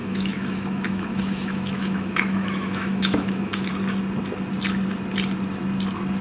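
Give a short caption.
Close-up chewing and mouth noises of a person eating lettuce salad, with occasional sharp clicks of a fork, over a steady low hum.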